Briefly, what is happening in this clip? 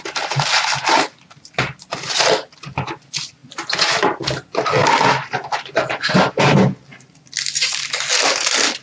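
A cardboard trading-card hobby box being torn open and its wrapped packs pulled out and handled: a run of irregular tearing, rustling and crinkling strokes with short gaps.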